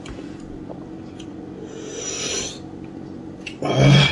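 A man breathes out in a long hissing breath, then coughs once into his fist near the end, reacting to the burn of extremely spicy chicken wings.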